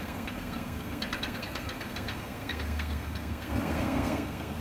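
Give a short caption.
Gas torch flame hissing steadily as it heats a bronze sculpture for a hot patina, with small crackling ticks as patina solution is brushed onto the hot metal. There are two brief louder swells late on.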